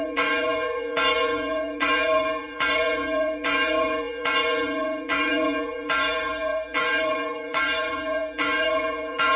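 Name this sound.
church bell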